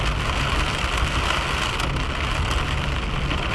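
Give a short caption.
A car being driven: a steady low hum of engine and tyres with an even hiss over it.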